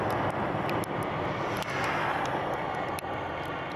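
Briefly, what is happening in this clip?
Highway traffic on a slushy, snow-covered road.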